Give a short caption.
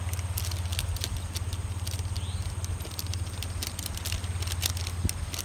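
Night outdoor ambience: a steady low hum under a thin high insect tone.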